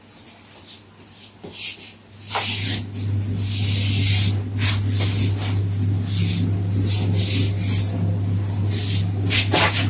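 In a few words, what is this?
hum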